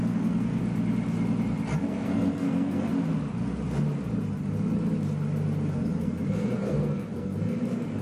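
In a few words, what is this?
car engine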